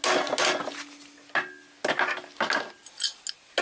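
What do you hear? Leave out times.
Hammer blows on a steel three-jaw gear puller clamped on the pulley of a rusty Tecumseh HS40 engine crankshaft, meant to shock the stuck pulley loose.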